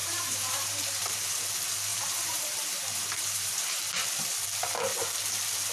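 Onion-tomato masala with ground spices sizzling steadily as it fries in a metal kadai. A metal spatula stirs it, knocking sharply against the pan twice about four seconds in.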